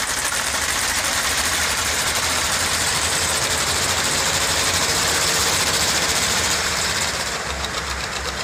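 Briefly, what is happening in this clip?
Many vintage Zetor tractors' diesel engines running together in a loud, knocking chorus.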